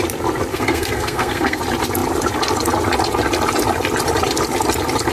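A pot of mithun meat stew boiling over a wood fire: a steady bubbling hiss with many small scattered pops.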